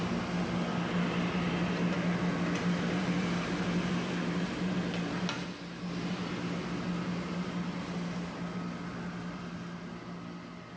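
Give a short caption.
Ruwac FRV110 explosion-proof industrial vacuum running steadily with a low hum and a high whine, air rushing through the hose, with a few short clicks as the nozzle works.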